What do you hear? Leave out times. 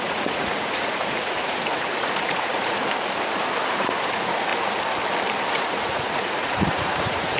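Steady rain falling, an even hiss with a few sharp ticks of drops landing close by.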